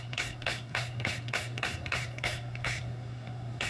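Pump mister bottle of gold spray dye spritzing: about ten quick sprays in a row, roughly three a second, then a pause and one more spray near the end.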